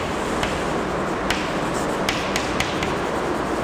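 Chalk writing on a chalkboard: several sharp taps and strokes of the chalk over a steady background hiss.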